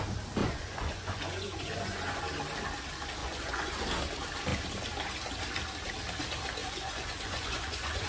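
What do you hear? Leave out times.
Fuel pouring in a steady splashing stream from a Poulan backpack blower's tank into a plastic bucket, drained because the flooded blower will not start.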